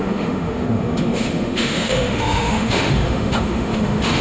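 TIULMAX MAAT-2x3L vertical form-fill-seal packaging machine running through its bagging cycle. Over a steady hum come sharp clacks and short hissing bursts as the sealing jaws close and open, repeating about every three seconds.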